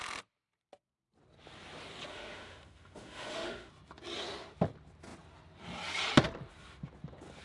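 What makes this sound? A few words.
cordless driver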